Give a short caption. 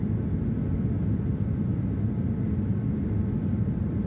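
Steady cabin noise of a Boeing 787-9 in flight: an even, low rush of engine and airflow heard from inside the cabin.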